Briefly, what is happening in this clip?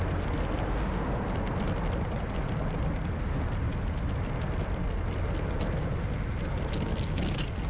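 Street noise heard from a moving bicycle: a steady low rumble of wind on the bicycle-mounted camera's microphone, mixed with road traffic that swells a few times as vehicles pass. Scattered light clicks run through it.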